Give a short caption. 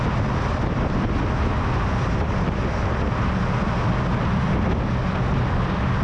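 Motorcycle riding at highway speed: wind buffeting the microphone over steady engine and road noise.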